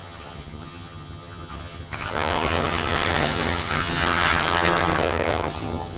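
Skis sliding and scraping over groomed snow, with wind rushing on the microphone; the scraping swells twice, loudest about four and a half seconds in.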